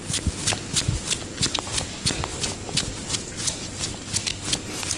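Hands massaging a man's shoulders and neck: quick, soft rubbing and patting strokes on skin and T-shirt fabric, about four a second.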